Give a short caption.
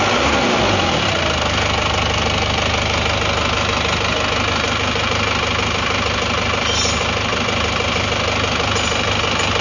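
Isuzu Panther diesel engine idling smoothly after a rebuild with genuine Isuzu pistons and liners, without the 'rang-rang-rang' rattle it had on imitation pistons.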